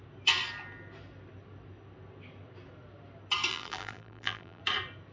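A metal spatula knocking and scraping against a metal wok while stirring mushrooms: one clink about half a second in, then a quick run of four near the end, each with a short metallic ring.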